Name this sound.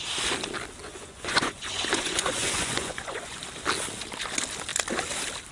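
fish splashing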